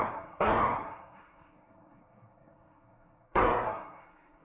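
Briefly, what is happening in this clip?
CZ 75 Shadow pistol fired in strings of rapid shots, with pauses between the strings. The shots are loud enough to overload the microphone.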